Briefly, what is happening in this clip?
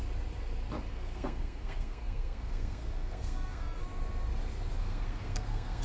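City buses running in the street: a steady low engine rumble with a faint whine that steps up and down in pitch, and a few sharp clicks.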